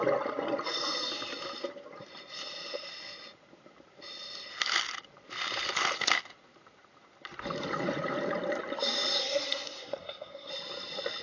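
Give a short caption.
Scuba diver's regulator breathing underwater.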